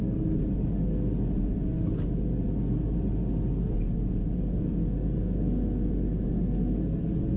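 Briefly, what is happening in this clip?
Prime Tech PT175 tracked forestry mulcher running under load with its FAE mulcher head grinding brush, heard inside the cab: a loud, steady drone of the Cummins diesel and the spinning head, with a few faint sharp ticks.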